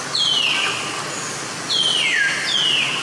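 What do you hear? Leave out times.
A bird calling over a steady hiss.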